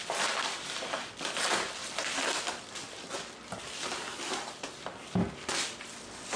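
Yellow padded paper mailer being torn open and rustled, with crackling paper noise as the box inside is pulled out. A single thump about five and a half seconds in as the cardboard box is set down on the table.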